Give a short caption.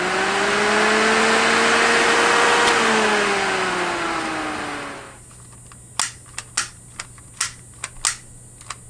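12-volt electric radiator fan briefly running: its hum rises as it spins up, holds.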